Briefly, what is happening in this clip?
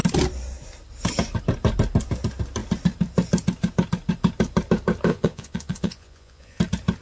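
Paint being dabbed through a plastic stencil onto a painted wooden panel.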